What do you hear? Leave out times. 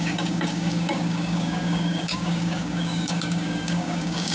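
Oil sizzling in a wok as chopped aromatics and bay leaves fry, with a wooden spatula stirring and knocking against the pan in scattered clicks over a steady low hum.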